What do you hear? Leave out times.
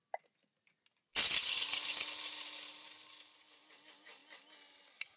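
Electric blade coffee grinder grinding toasted sunflower seeds: a few clicks as the seeds go in and the lid goes on.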